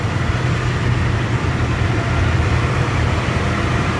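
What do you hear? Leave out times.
Mitsubishi Pajero's 3.0-litre V6 idling steadily, a low even hum.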